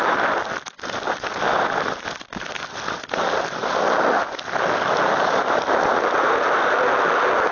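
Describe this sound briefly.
Fast-forwarded ride noise from a handlebar-mounted camera on a mountain bike pulled by a husky on a muddy trail.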